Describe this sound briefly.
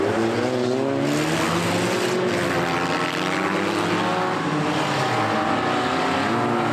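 Several race car engines running together, revving up and easing off in overlapping rises and falls of pitch as the cars accelerate and slow through the course.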